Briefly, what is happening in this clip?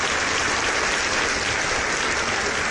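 Applause: many hands clapping in a dense crackle, starting suddenly and fading out gradually.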